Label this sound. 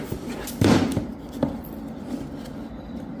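plastic wrap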